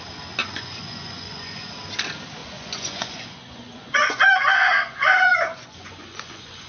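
A rooster crows once, about four seconds in. The crow lasts about a second and a half and is the loudest sound. Before it come a few sharp clicks of metal tongs against an aluminium basin of live crabs.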